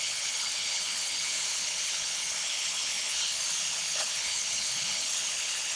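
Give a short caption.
Electric heat gun running against a steel bike frame: a steady rushing blow of air with a high fan whine.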